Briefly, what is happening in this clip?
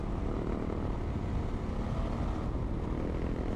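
Adventure motorcycle being ridden on a dirt trail.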